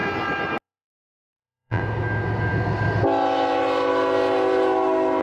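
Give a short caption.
Multi-note train air horn blasts.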